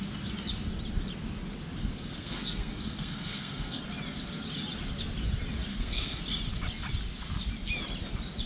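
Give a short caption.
Small birds chirping and singing over and over, over a steady low noise, with a few short knocks and scrapes as a knife cuts sulphur shelf fungus from willow bark.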